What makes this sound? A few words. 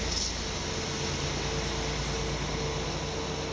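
diesel locomotive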